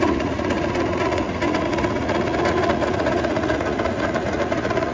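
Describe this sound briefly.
Precision Matthews metal lathe running under power while single-point cutting a 5-threads-per-inch Acme thread, a steady hum of motor and gearing. It grows louder.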